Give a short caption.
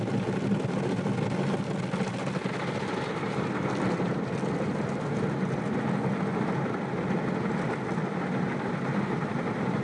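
Automatic car wash machine working over the car, heard from inside the cabin: water spraying and machinery whirring against the windshield and body.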